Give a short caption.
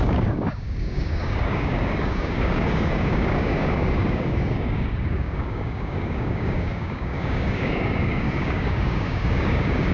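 Wind rushing over the camera microphone in flight under a paraglider: a steady, loud, low buffeting rush.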